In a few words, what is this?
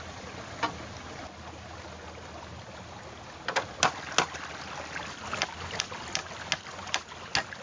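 hand saw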